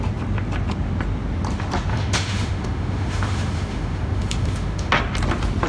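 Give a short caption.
Small plastic connectors being handled: scattered sharp clicks and taps.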